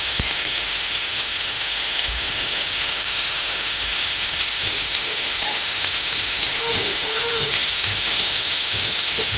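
Hot oil sizzling steadily as ground-meat kefta patties fry in a pan.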